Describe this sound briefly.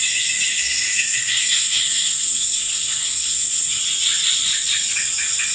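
Chorus of insects and frogs: a steady high insect drone.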